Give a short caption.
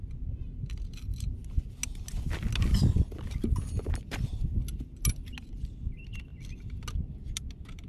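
Metal tent poles and fittings clicking and rattling as a stretcher-bed swag is put up, with footsteps on dry grass, over a low rumble.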